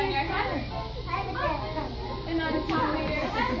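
Young children's voices chattering and calling out over one another while they play.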